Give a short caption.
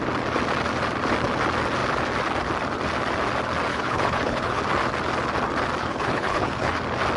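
Steady rushing hiss of wind and road noise on a camera moving along a road, with a faint low hum underneath.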